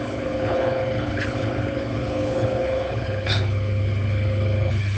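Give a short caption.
Electric potter's wheel motor running with a steady hum.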